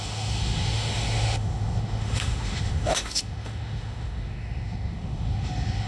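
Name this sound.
golf shot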